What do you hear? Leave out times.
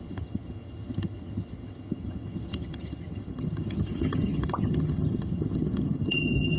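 Dry twigs catching fire in a small sheet-metal wood stove: scattered sharp crackles and pops.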